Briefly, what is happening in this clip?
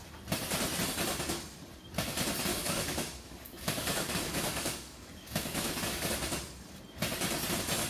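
Freight train rolling past at close range.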